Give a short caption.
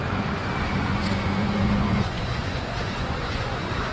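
Jet engine noise of an F-22 Raptor's twin Pratt & Whitney F119 turbofans: a steady rumble with a faint high whine.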